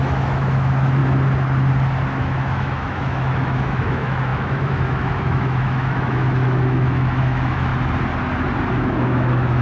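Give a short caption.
Royal Air Force Airbus A400M Atlas climbing out after takeoff: the drone of its four TP400-D6 turboprops, a strong, steady low propeller hum over a rushing noise.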